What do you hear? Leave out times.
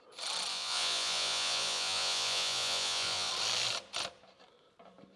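Cordless electric ratchet running, driving in the mounting bolts of a new engine vacuum pump.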